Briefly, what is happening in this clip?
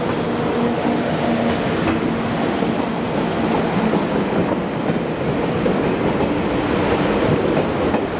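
TGV high-speed trains moving slowly through a station, giving a steady noise of wheels on rails and running gear with a faint hum.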